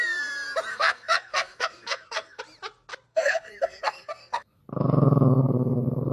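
A run of short, high, wavering animal cries, about three a second, then a small dog growling in one steady, low, buzzing growl of about two seconds that stops suddenly.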